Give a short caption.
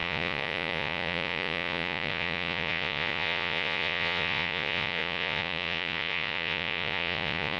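Ocean waves breaking on a beach.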